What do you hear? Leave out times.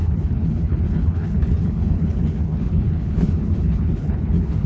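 Steady low rumble of engine and road noise from a vehicle driving along, heard from inside the cabin.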